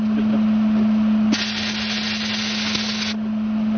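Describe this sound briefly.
Electric arc welding on a steel truck frame rail.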